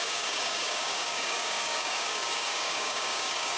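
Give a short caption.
Generac Guardian 12 kW standby generator's two-cylinder engine starting on the manual switch.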